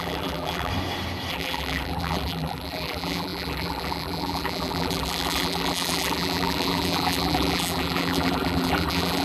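Bombardier Flexity 2 tram approaching on street track and passing close by, its running noise growing steadily louder, with a faint whine in the last few seconds.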